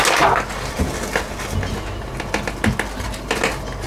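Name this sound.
plastic bag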